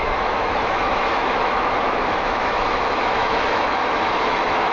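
New Holland tractor running under load as it pulls a cultivator through a field, a steady unbroken engine noise with no clear note.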